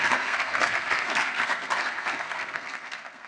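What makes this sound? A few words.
audience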